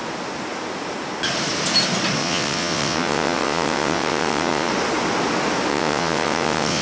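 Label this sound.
river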